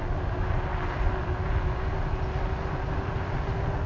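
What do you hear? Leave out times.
Wind rumbling on the microphone of a camera riding along on a moving bicycle.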